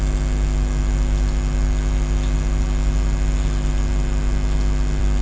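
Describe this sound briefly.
Steady low electrical hum, mains hum picked up by the recording chain, in a pause with no speech.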